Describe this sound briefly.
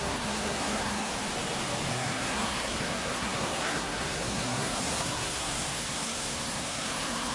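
Steady rush of water pouring and splashing in a children's splash-play pool.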